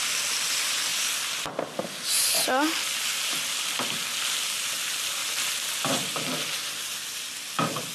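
Minced meat, vegetables and potato pieces sizzling steadily in a frying pan, with a wooden spoon stirring and scraping them round the pan in a few short strokes. The sizzle briefly drops out about a second in.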